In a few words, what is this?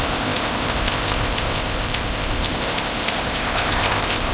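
rain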